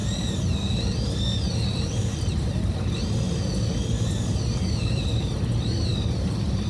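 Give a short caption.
Small electric winch motors of an RC crawler crane whining faintly, the high pitch wavering up and down as the bucket is worked, over a low steady hum.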